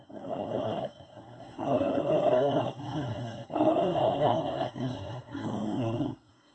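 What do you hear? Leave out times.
Dog growling in long, drawn-out runs, broken by a few short sharp noises, as it faces its own reflection in a mirror as if it were another dog.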